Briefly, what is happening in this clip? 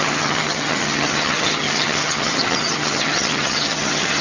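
Ginger washing and peeling line running: steady machine noise from the mesh-belt conveyor and drum washer with a constant motor hum and a faint high squeal.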